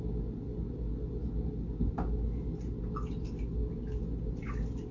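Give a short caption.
Bathwater in a plastic infant tub lapping and dripping, with a few small splashes as a hand scoops and pours water over a newborn, over a steady low hum.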